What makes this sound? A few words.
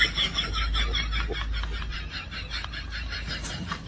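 laughter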